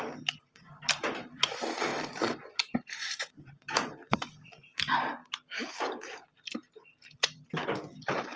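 Close mouth sounds of eating: wet chewing and lip-smacking in short, uneven bursts, with crunches and sharp clicks.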